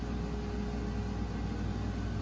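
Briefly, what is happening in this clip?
Link-Belt 75RT rough-terrain crane's diesel engine running steadily under load while hoisting a scissor lift, heard from inside the operator's cab.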